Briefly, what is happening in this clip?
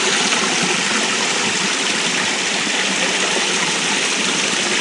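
Shallow stream rushing over rocks.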